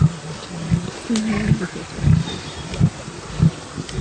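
Lions feeding on a waterbuck carcass: a run of low growls, evenly spaced about every two-thirds of a second, with a few sharp clicks of meat and bone being torn.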